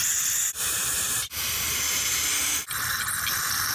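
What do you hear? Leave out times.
Aerosol carburetor cleaner spraying through its straw nozzle into a small-engine carburetor to flush out rust and gummy old fuel: a loud hiss in five bursts with brief breaks between them.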